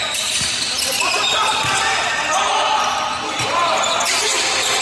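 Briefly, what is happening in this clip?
A basketball bouncing on the hardwood floor of an echoing gym, among the voices of players and onlookers.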